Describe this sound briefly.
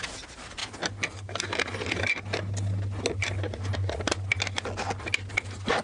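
Light metal clicks, clinks and scrapes of hand tool work at a router table as a tongue-and-groove router bit is loosened from its collet with a wrench and lifted out.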